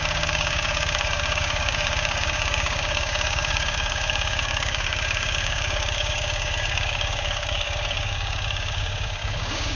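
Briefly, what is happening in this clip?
Ural Gear Up's air-cooled flat-twin engine idling with a steady low pulse.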